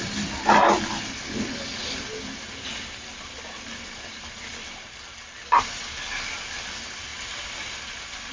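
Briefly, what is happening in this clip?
Marinated pork belly strips sizzling faintly in a stainless steel frying pan, with a few sharp clicks of metal tongs against the pan as more strips are laid in.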